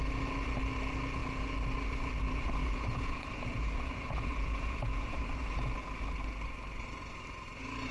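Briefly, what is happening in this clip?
BMW G 310 GS's single-cylinder engine running steadily at low speed on a rough dirt track, with low rumble and scattered knocks from the bike over the bumps.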